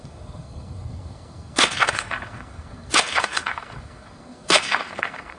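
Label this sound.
rifle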